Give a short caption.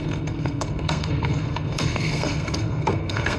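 Scattered clicks, taps and light scraping of hard plastic parts being handled and pressed into place: the engine's key-switch housing with its safety key being fitted.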